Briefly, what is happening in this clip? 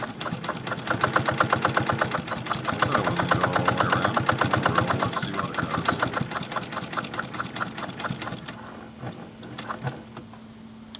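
Brother PQ1500S straight-stitch sewing machine running fast.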